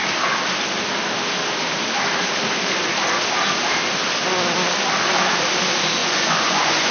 bee buzzing
insect, buzzing, bee